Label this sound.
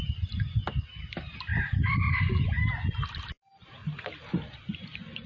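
paddle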